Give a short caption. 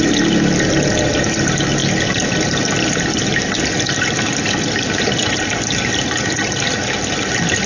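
Home aquarium water bubbling and trickling steadily, with many small drips and pops.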